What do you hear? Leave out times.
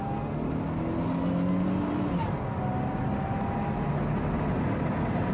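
Supercharged Mercedes 230 Kompressor engine accelerating hard under full throttle, heard from inside the cabin.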